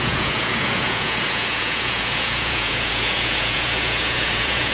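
Dyson Airwrap styler switched on at the start, rising within a fraction of a second to a steady hiss of air blowing through its curling barrel as it draws a section of hair around the barrel.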